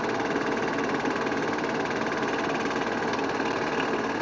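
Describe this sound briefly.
Steady mechanical whirr and clatter of a film projector running, with a fixed hum that does not change with the picture.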